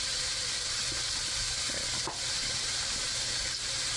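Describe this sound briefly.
Celery, onions and garlic sizzling as they sauté in a pot.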